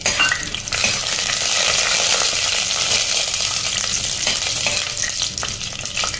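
Peanuts, cumin seeds and a bay leaf sizzling in hot oil in a pressure cooker, the tempering (phodni) for masale bhat, stirred with a steel ladle that clicks against the pan. The sizzle swells under half a second in and stays strong.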